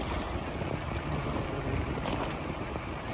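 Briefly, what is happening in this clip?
E-bike riding along a paved street: steady road and wind rush with a faint steady hum, broken by a few brief clicks.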